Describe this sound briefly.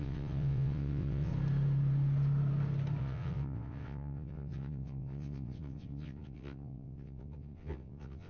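Electrical insulating tape being pulled off its roll and wound around twisted wire joints.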